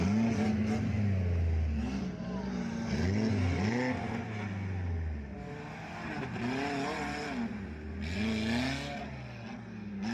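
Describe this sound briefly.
Suzuki Jimny off-road vehicle's engine revving hard, its pitch rising and falling over and over.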